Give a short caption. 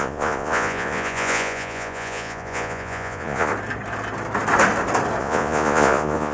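A vehicle driving up a dirt and gravel road, its tyres and running gear rumbling under a rush of wind noise.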